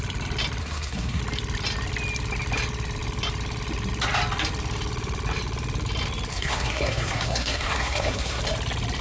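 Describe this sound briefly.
Small motor of a miniature sunflower-seed oil press running steadily with a constant hum.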